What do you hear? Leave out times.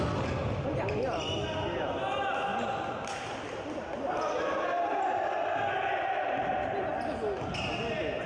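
Basketball game in a large gym: the ball bouncing on the wooden court again and again, with players' shouts and calls ringing around the hall.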